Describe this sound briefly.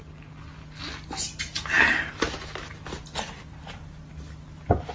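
A man drinking from a paper carton in gulps, with swallowing sounds and some handling of the carton.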